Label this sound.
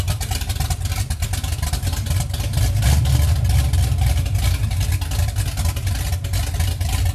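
V8 engine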